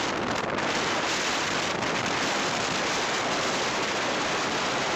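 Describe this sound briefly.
Strong storm wind buffeting the microphone over rough surf breaking and washing onto a concrete sea wall: a loud, steady rush of noise that does not let up.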